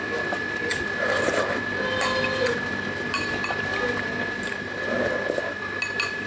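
A metal spoon clinking and scraping against a bowl a few times while noodles are eaten, with soft mouth sounds of eating between the clinks. A steady high-pitched tone hums underneath.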